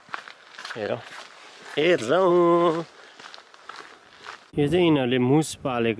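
A man talking while walking, with soft footsteps on a hiking trail in the gaps between his words.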